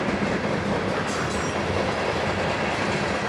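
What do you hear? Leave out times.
Freight train cars rolling past close by: a steady, loud rumble and rattle of steel wheels on rail.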